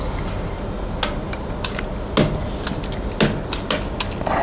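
A few sharp, irregular taps of a marker tip against a whiteboard as lines and a letter are drawn, the loudest about halfway through and a second later.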